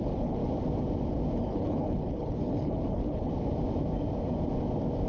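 A car at highway speed, heard from inside the cabin: a steady, loud, low engine, exhaust and road noise that does not change. The driver cannot tell whether it comes from an engine knock or an exhaust leak.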